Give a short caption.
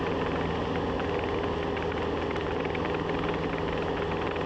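Diamond DA40 single-engine light aircraft's engine and propeller running steadily at climb power, heard inside the cockpit as a constant drone with airflow hiss.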